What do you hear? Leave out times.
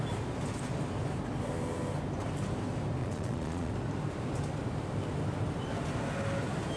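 Steady, loud din of a garment factory floor: many industrial sewing machines running together without pause, with faint voices in the background.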